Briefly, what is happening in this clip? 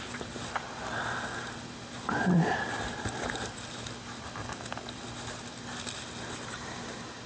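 Handling noise of a .22 pump rifle being taken apart with a screwdriver: scattered light clicks, taps and scrapes of metal parts and the tool.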